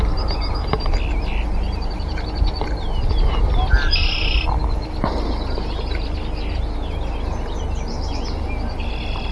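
Outdoor pond-side ambience: birds calling, short high chirps and trills with two buzzy calls about four and nine seconds in, over a steady low rumble.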